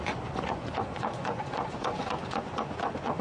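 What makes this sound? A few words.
clicking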